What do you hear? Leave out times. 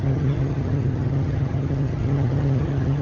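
Steady low rumble on board a moving boat: the vessel's engine droning, mixed with wind on the microphone.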